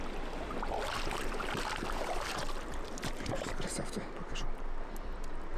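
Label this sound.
river water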